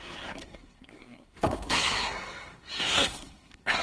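A man's heavy, strained breathing: several loud gasping exhales a second or so apart, three of them strong, with a short grunt of voice at the start of some.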